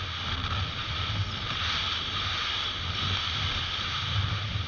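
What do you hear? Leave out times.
Jet ski engine and jet pump running hard at speed, with the hiss of water spray alongside.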